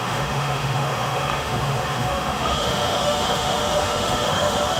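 KitchenAid stand mixer running on low speed, its motor giving a steady hum as the flat beater churns thick pound-cake batter, flour being mixed into creamed butter and sugar. The tone shifts slightly about halfway through, when a higher hiss joins the hum.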